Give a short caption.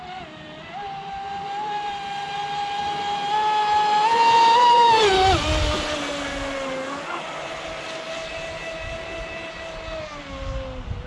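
Pro Boat Impulse 32 radio-controlled deep-vee boat's electric motor whining at speed as the boat makes two fast passes.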